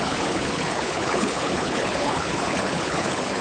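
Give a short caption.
Rushing water of a waterfall and its stream: a steady, unbroken noise.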